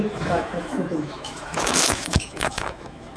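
A brief rustle and a string of sharp clicks: handling noise, in two clusters about a second apart.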